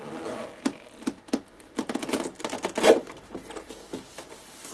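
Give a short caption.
Quilted leather Chanel boot being pulled off a metal calf-stretching form: leather rustling and scraping against the metal.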